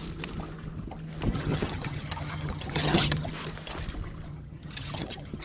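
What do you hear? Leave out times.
Choppy lake water lapping and splashing against a kayak's hull, with wind buffeting the microphone.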